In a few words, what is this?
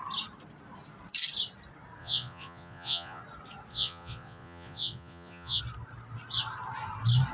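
bird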